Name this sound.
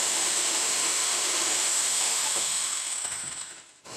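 power tool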